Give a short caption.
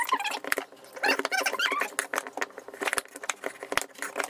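Kitchen knife cutting a raw sweet potato on a bamboo cutting board: many irregular sharp knocks as the blade goes through and hits the board. Squeaky, voice-like sounds come in between.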